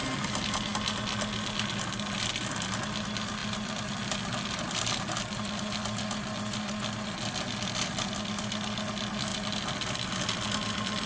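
A 3D printer running mid-print: a steady whirring noise with a low hum underneath.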